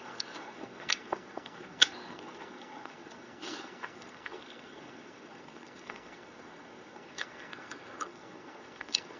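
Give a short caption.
A person chewing and biting food close to the microphone: wet mouth sounds and many sharp lip and tongue clicks.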